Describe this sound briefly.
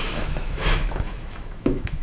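A woman sniffling and breathing in short, shaky breaths as she fights back tears.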